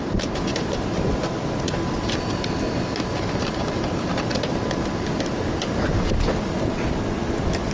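Scattered light clicks and knocks from fitting a housing wall panel and driving its screws with a hand screwdriver, over a steady background hiss.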